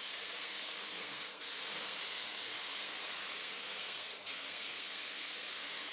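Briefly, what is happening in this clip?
Gravity-feed spray gun hissing as it sprays reduced polyester primer onto a truck door.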